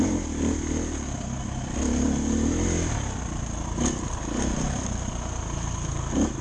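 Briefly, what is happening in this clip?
Dirt bike engine revving up and falling back again and again as the throttle is worked over rough trail.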